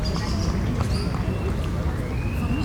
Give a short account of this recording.
saturday evening ambience at urbahnhafen, landwehrkanal, berlin